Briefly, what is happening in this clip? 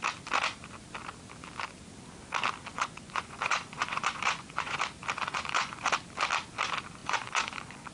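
3x3 plastic speedcube being turned fast by hand during a solve: rapid, irregular clicks and clacks of the layers snapping round.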